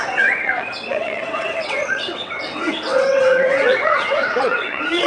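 Caged white-rumped shamas singing, several songs overlapping in a dense mix of whistles and quick chirps, with one long, low held whistle a little past the middle.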